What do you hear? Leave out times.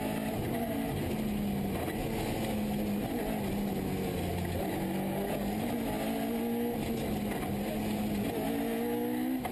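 Rally car engine heard from inside the cockpit at full stage speed, the revs climbing and dropping with each gear change.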